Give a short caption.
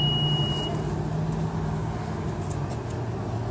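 A motor vehicle engine running nearby: a low hum that shifts in pitch and grows somewhat louder.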